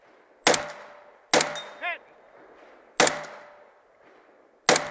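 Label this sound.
rifle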